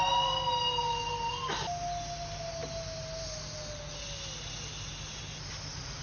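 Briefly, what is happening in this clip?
A faint, long wailing tone that slides upward, holds.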